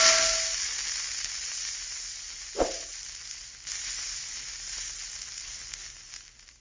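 Pancake batter sizzling faintly in a hot pan, the sizzle fading away over several seconds, with a short dull knock about two and a half seconds in.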